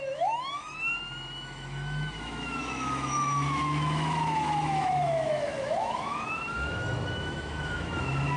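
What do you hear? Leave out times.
Fire engine responding with its siren.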